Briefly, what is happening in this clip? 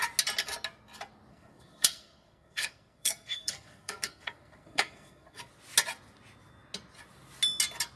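Steel screwdriver clicking, tapping and scraping against the hold-down springs and shoes of a Nissan X-Trail's rear drum-in-disc handbrake, in irregular metallic clinks, some in quick clusters.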